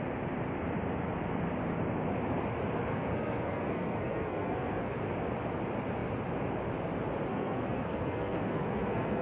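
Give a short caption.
Steady, unbroken rush of water from Niagara's Horseshoe Falls plunging into the gorge.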